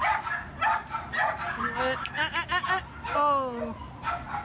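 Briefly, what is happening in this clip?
Dogs barking over and over, in short repeated barks.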